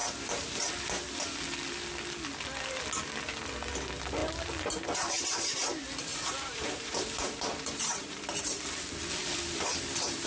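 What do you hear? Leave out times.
Egg podimas sizzling in a frying pan while a flat metal spatula scrapes and stirs it against the pan in quick irregular strokes.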